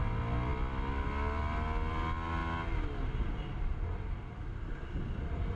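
CFMoto 250NK single-cylinder motorcycle engine accelerating, its pitch rising steadily for about three seconds and then falling away, with wind rumble on the microphone throughout.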